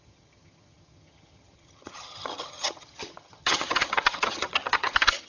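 Stiff kraft wrapping paper being unfolded by hand, crinkling and rustling. A first short burst about one and a half seconds in, then a louder, longer stretch of crackling from just under four seconds to past five.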